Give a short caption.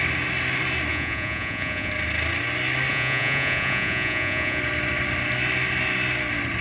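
Snowmobile engine running steadily while following the dog team.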